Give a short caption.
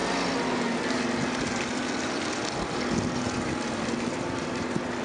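Toyota 42-5GG18 forklift's LP-gas engine running as the truck drives around.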